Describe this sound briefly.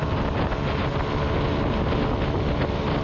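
Honda CBR250RR motorcycle engine running steadily under way, heard from the bike with heavy wind noise buffeting the microphone.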